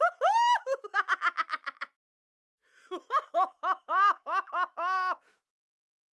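High-pitched giggling in two bursts of quick, rising-and-falling laughing syllables, with a short pause between them. A short tap near the end.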